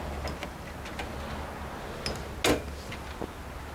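Small clicks and taps of parts and cable connectors being handled inside a desktop PC case, with one sharp click about two and a half seconds in.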